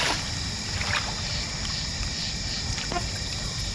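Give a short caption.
Steady low rumble with a constant high insect drone over it.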